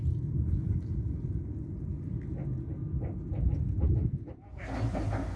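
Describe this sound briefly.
Wind buffeting the microphone, a low, uneven rumble.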